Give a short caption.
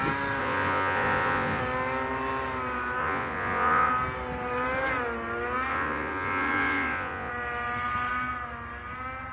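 Snowmobile engine revving hard as the sled pulls away up a steep snow slope, its pitch sweeping up.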